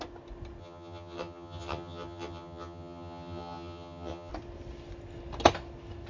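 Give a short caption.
Small clicks and taps of a screwdriver and fingers on the plastic rear cover of a Canon G1020 inkjet printer as the cover is closed back up.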